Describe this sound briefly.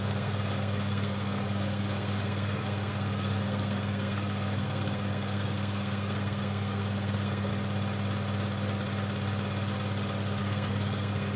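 Super 8 film projector running: a steady, unchanging mechanical hum.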